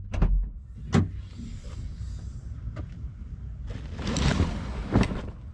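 Knocks from tools in a bag in a car's closed cargo area over a low rumble, then the hatchback's rear hatch unlatching and opening, with a noisy stretch and a sharp clunk a second before the end.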